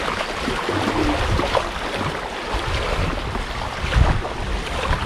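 Choppy waves splashing and slapping against a sailing canoe's hull, with wind buffeting the microphone; one louder thump about four seconds in.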